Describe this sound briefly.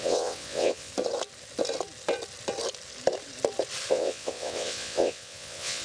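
Chopped tomatoes sizzling in oil in a metal pan.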